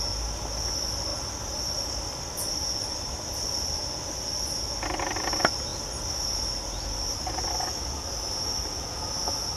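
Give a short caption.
Steady high-pitched insect chorus, pulsing slightly.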